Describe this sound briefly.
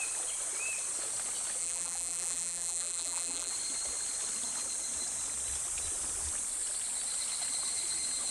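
Shallow, slow clear stream babbling steadily over a pebble bed, with cicadas singing on and off in a steady pulsing drone.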